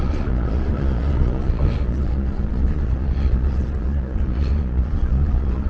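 Steady low rumble of city traffic, with faint light ticks every second or so.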